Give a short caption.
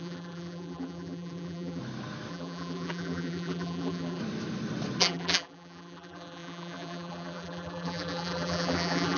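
Tractor diesel engine running.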